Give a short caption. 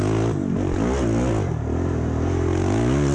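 Dirt bike engine, loud and close, revving up and down again and again as it is ridden hard over a rough trail. A few brief knocks and rattles come through from the bike.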